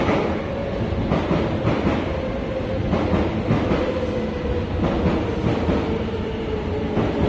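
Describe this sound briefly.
SMRT metro train pulling into the platform and slowing to a stop. Its motor whine falls steadily in pitch as it slows.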